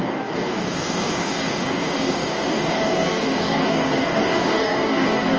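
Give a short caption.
São Paulo Metro Line 1 train running into an underground station platform and braking to a stop.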